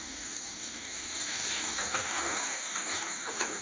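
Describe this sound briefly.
Diced pancetta sizzling in olive oil in a nonstick frying pan, stirred with a wooden spatula that taps and scrapes against the pan a few times.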